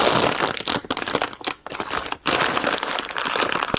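Crinkly foil and plastic packaging handled and unwrapped by hand, an irregular run of crinkling that is loudest at the very start.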